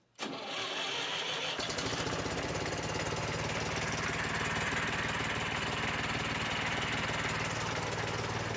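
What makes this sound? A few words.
tractor engine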